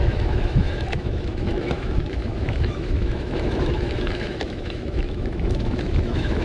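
Rigid gravel bike jolting over a rough trail: tyres crunching on loose stones, with frequent rattles and clicks from the unsuspended frame and parts. Wind rumbles over the microphone throughout.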